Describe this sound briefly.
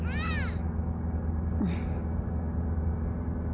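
Steady drone of a paramotor engine.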